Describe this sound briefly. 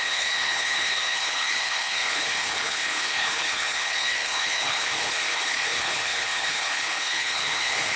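Electric grinder running with a steady high-pitched whine as it grinds on the steel of the engine stand.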